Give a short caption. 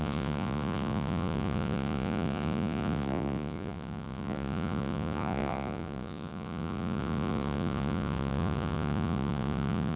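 Excavator engine and hydraulics running as a steady drone with a strong low hum while powering a hydraulic wedge rock splitter.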